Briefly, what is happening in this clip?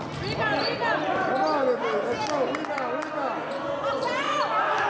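A basketball dribbled on a gym floor, the bounces echoing in a large hall. Players' and the bench's voices call out over it throughout.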